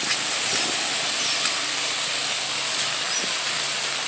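Steady rain falling on a wet street: an even hiss with a few sharp drop taps.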